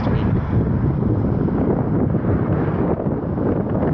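Strong wind buffeting the microphone: a loud, steady rumble.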